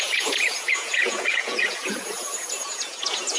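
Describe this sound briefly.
Rural outdoor ambience.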